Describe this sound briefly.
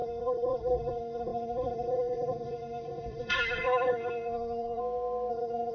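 Orthodox church bells ringing.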